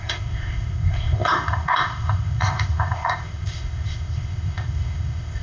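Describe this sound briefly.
Hard plastic hamster-cage parts being handled and fitted together, clicking and clacking in irregular light knocks.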